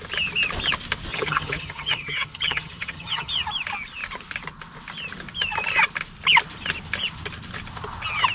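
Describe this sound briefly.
A flock of Cornish Cross broiler chickens, about six weeks old, peeping and clucking continually in short repeated calls, with an occasional low bump.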